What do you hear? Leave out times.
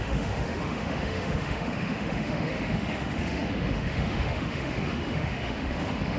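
Muddy floodwater rushing over a low concrete weir and churning downstream, a steady, unbroken rush of water.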